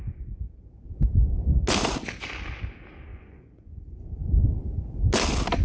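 Two AR-15 rifle shots with 55-grain ball ammunition, about three and a half seconds apart, each trailing off in an echo. Wind buffets the microphone in between.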